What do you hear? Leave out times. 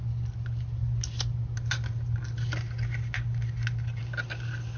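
Die-cut cardstock pieces being popped out of their cut sheet and handled on a clear cutting plate: a run of small sharp paper clicks and light rustles.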